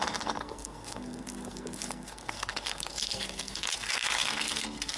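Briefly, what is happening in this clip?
Foil wrapper of a Chupa Chups chocolate egg crinkling as it is peeled off by hand. It comes in two spells.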